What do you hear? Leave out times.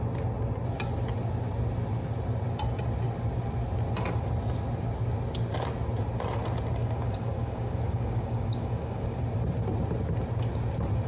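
Gnocchi pan-frying in a skillet: a steady sizzling hiss with scattered sharp clicks and knocks of food and utensils against the pan.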